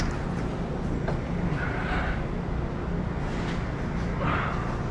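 Steady low hum of a vehicle engine running, with a few light clinks of steel load chain near the start and about a second in.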